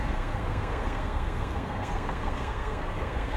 Berlin: Vermessungspunkt Maybachufer / Bürknerstraße - Klangvermessung Kreuzkölln ::: 18.07.2012 ::: 22:57